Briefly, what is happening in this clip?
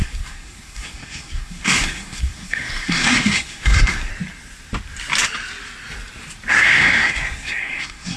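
Footsteps moving through the house and up to the next floor: a string of irregular low thuds.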